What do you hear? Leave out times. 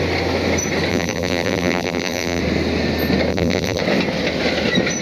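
Komatsu crawler bulldozer at work: its diesel engine and steel tracks running steadily and without a break.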